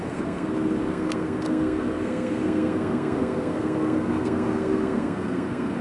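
Distant engine drone, a faint steady hum over low outdoor background noise, with a few faint clicks.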